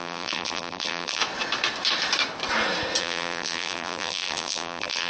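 Irregular metallic clicks and knocks as a bicycle rear wheel is handled and fitted into the frame's dropouts.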